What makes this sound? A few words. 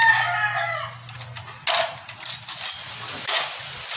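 rooster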